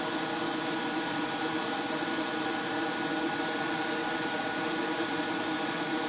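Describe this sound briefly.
Gravity-feed airbrush spraying paint with a steady hiss that breaks off for a moment a few times as the trigger is let go. Under it runs the steady hum of a small motor.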